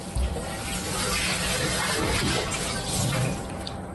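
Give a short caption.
Soft wet squishing as young radish kimchi is lifted with tongs and dropped onto sauce-coated noodles in a bowl.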